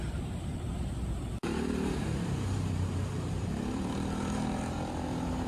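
Road traffic with a motor vehicle's engine passing, its pitch dipping and then rising. The sound drops out for an instant about one and a half seconds in.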